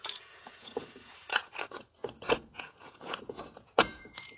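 Small metal clicks and scrapes as a metal tool works inside a zero-turn mower's front caster wheel hub, among the remains of a failed, broken-up wheel bearing. About four seconds in comes a sharp metallic clink that rings on with a high, steady tone.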